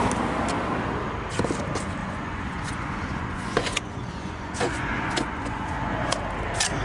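Steel hand trowel scraping and clicking against mortar and brick while the back of a brick corner is filled with mortar: a scatter of short sharp scrapes and clicks. Under it a steady rushing background noise rises and falls.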